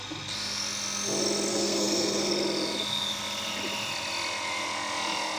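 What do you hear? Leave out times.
CNC drill grinder at work.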